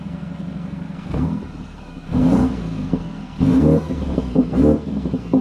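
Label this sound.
car engine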